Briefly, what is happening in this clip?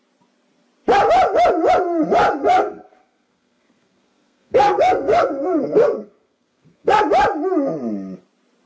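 German Shepherd barking.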